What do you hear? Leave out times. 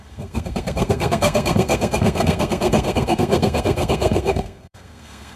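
Yuzu peel being grated on a flat hand grater.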